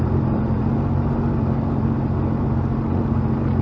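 Sea-Doo personal watercraft engine running at a steady speed, with a constant hiss of rushing water under it.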